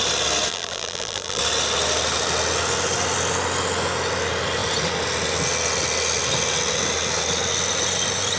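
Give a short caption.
Caterpillar 623-series elevating (paddle) scrapers loading dirt: the diesel runs steadily under load with a continuous high squeal and whine.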